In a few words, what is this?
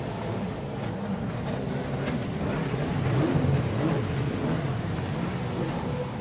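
jet ski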